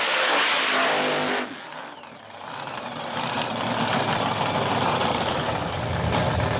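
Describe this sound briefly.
Drag racing cars' V8 engines at a drag strip. One engine revs and pulls away down the strip.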